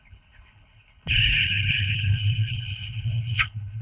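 Camera zoom motor whirring: a click, then a steady mechanical whir with a low hum for about two and a half seconds, cut off by another click.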